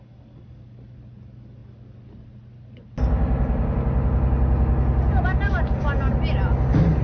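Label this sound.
boat engine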